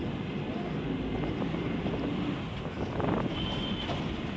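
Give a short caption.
Steady drone of a moving vehicle's engine and road noise, heard from on board, with wind buffeting the microphone.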